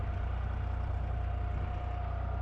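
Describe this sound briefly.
Deutz-Fahr 55F tractor engine running at a steady speed while pulling a row cultivator, with a thin steady whine over the low engine sound.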